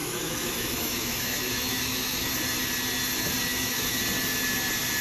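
Electric stand mixer running at high speed, a steady motor whine and hum with no change in pitch or level.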